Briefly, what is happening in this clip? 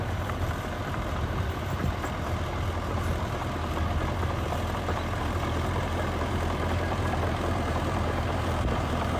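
Caterpillar D3 crawler bulldozer's diesel engine running steadily as it pushes dirt.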